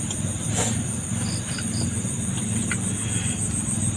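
Crickets keeping up a steady high-pitched chorus over a low steady hum, with one sharp click just under a second in.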